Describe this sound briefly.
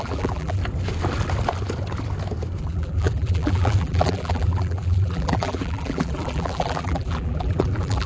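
Hands scooping and stirring dry, crumbly soil, a low rustling.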